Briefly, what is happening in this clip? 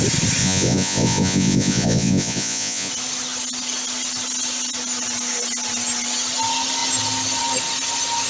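Angle grinder with a sanding disc running against the steel bicycle-sprocket axe head, throwing sparks: a steady high hiss over the motor's whine.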